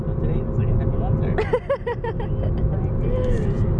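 Steady road and engine rumble inside the cabin of a car driving at freeway speed, with a person laughing in short bursts about one and a half seconds in.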